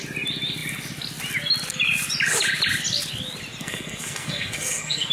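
Small electric motor of a homemade foam toy boat buzzing steadily as its propeller drives it across the water, with birds chirping over it.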